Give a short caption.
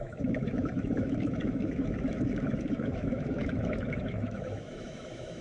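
Scuba breathing heard through an underwater camera housing.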